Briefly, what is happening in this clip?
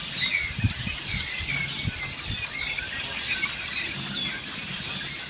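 Chorus of many red-winged blackbirds calling and singing at once, short chirps and whistles overlapping continuously.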